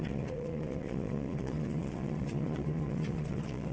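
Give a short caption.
Airliner cabin noise in a parked Airbus A321.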